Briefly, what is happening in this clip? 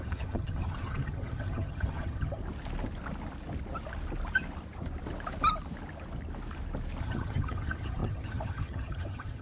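A kayak moves along calm creek water, with light splashing and water noise around the hull.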